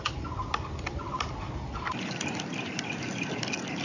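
Small screwdriver turning a screw into a plastic toy car body. There are three sharp clicks in the first second and a half, then a run of soft ticks as the screw is tightened.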